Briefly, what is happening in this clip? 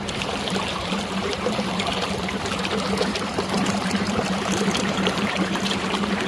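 Shallow mountain stream trickling and splashing steadily, a dense patter of small water sounds.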